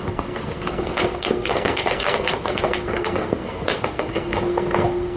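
A crunchy biscuit crunching and cracking close to the microphone: a quick, irregular run of crisp clicks and snaps that starts about a second in and stops shortly before the end. One sharp crack about three and a half seconds in is the loudest.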